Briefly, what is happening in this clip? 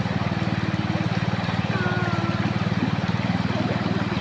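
Shallow, fast river rushing over rocks: a steady wash of water noise with an even low rumble beneath it.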